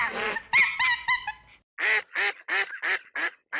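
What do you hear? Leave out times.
Waterfowl calling.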